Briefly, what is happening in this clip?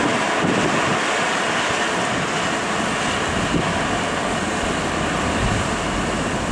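A truck-mounted crane's engine running, under a steady rush of wind on the microphone, with occasional short knocks.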